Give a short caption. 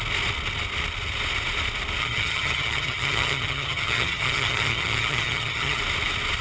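Steady wind rush and engine and road noise of a motorcycle cruising on the highway, picked up by a camera mounted on the bike.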